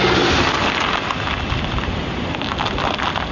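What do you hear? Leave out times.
A steady rush of car and road noise from a car being driven, with a few slow swells in pitch.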